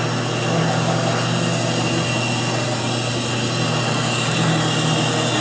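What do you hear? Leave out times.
Brass 2-8-0 Camelback model steam locomotive running on its track: a steady low hum with the whir of its small electric motor, gears and wheels on the rails, growing a little louder as it approaches.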